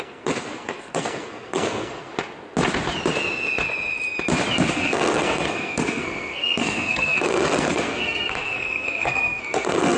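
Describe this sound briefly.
Aerial fireworks display.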